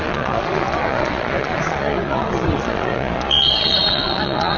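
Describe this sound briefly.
Many voices shouting and calling out in a large, echoing gym during a wrestling match.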